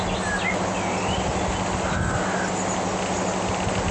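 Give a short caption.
Outdoor nature ambience: scattered bird calls and occasional low knocks over a steady hiss and low hum.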